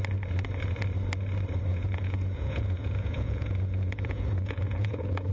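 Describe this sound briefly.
Steady low rumble of road vibration and wind picked up by a GoPro Hero 2 mounted on a bicycle's seat post while riding along a concrete sidewalk, with small clicks and knocks from the bumps throughout.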